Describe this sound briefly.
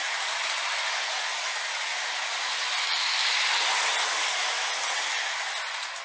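Lionel Santa Fe U36B O-gauge diesel model locomotive running around a track loop: a steady whirring of its electric motor and gears, with the wheels rolling on the metal rails.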